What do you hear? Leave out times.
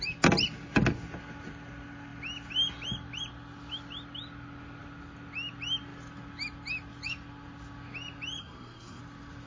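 Newly hatched Rio Grande turkey poults peeping: short, high chirps in quick runs of two to four, repeated throughout, over a low steady hum.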